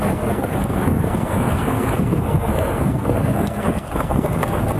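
Car driving over a rough gravel mountain track, heard from inside the cabin: a steady rumble of tyres on gravel with the engine running underneath and small crunches from the stones.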